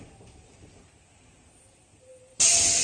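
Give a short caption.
Keio 7000 series commuter train standing at a platform, heard from inside the car: a low, quiet rumble.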